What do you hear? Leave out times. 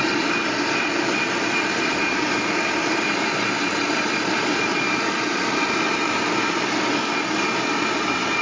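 Vacmaster VQ607SFD stainless steel wet/dry vacuum (3 peak HP motor) running steadily while its hose nozzle is worked over a car's floor carpet.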